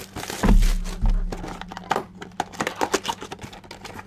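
A trading-card box being opened by hand: its wrapping and packs crinkle and tear in short irregular crackles, with a soft bump about a second in.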